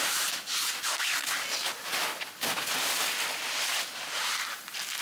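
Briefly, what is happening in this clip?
Gloved hands scooping and packing snow.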